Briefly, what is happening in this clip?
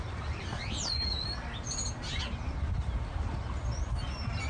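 Hoofbeats of a galloping thoroughbred racehorse on a dirt racetrack, growing louder as the horse approaches and passes.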